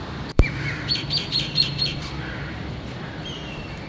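A sharp click about half a second in, then a small bird chirping: a quick run of short high notes, about five a second, followed by a few single calls.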